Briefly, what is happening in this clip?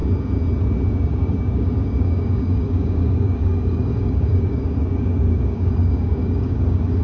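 Steady flight-deck noise of a Fokker 100 airliner on approach with the landing gear down: an even low rumble of airflow and engines, with a thin steady high whine above it.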